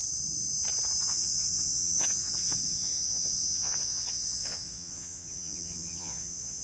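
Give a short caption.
A steady, high-pitched chorus of insects, with scattered faint clicks and a low rumble beneath.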